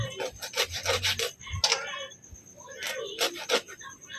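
Scissor blade scraping the scales off a small sea fish in short, quick rasping strokes, a fast run of them and then a second cluster about three seconds in.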